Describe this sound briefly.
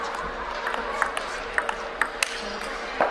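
Table tennis rallies: the ball clicking sharply and repeatedly off paddles and the table. Bursts of applause and short shouts come between points, with a faint steady hum underneath.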